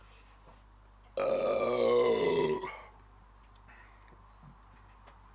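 One long burp of about a second and a half, starting about a second in, its pitch sinking slightly toward the end, after a swig of fizzy beer.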